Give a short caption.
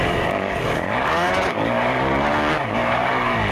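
2011 Yamaha YZ450F single-cylinder four-stroke motocross engine at race pace, heard from on board.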